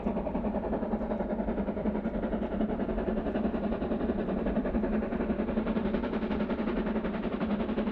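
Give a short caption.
BR Standard Class 4 tank steam locomotive working hard with a passenger train, its exhaust running as a dense continuous chuff as it approaches.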